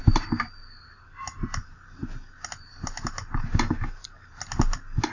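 Irregular, fairly quiet clicks of a computer mouse and keyboard, some in quick clusters, as lines are selected and offset in a CAD program.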